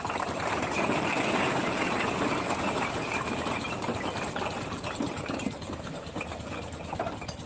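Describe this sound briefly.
A load of fired bricks sliding off a tipper's raised bed and clattering onto a pile.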